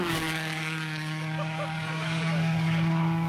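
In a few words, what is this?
rally car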